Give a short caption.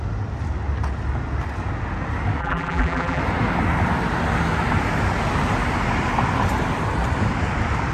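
City street traffic: cars passing with tyre and engine noise swelling and fading.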